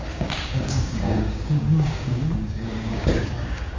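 Laboured breathing and low grunts from two grapplers straining against each other, with a few brief scuffs and slaps of bodies and limbs on the mat.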